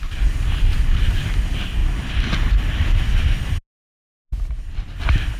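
Skis sliding fast through snow on a steep descent, with wind buffeting the microphone. The sound cuts out to silence about three and a half seconds in, then quieter ski scraping and a few clicks follow as skis slide along a flat track.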